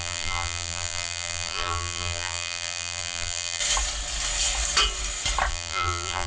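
Beef and soaked seaweed sizzling in a pot as they are stir-fried over low heat before any water goes in, with a spatula stirring and scraping. About seven knocks of the spatula against the pot ring briefly, most of them in the second half.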